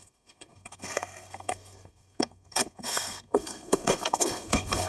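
Hard plastic air filter box being worked loose and lifted from the engine bay: rubbing and rustling of plastic with a series of sharp clicks and knocks, the loudest near the end, cutting off suddenly.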